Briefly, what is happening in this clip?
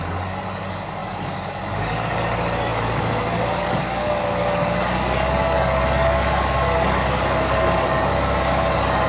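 Massey Ferguson 385 tractor's diesel engine working hard at full power, pulling a very heavily loaded sugarcane trolley, with a steady whine over the engine note.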